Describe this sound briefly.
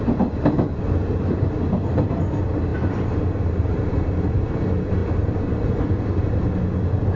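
Nishitetsu 5000 series electric train running, heard from inside the car: a steady rumble of wheels on rail with occasional rail-joint clicks and a motor whine.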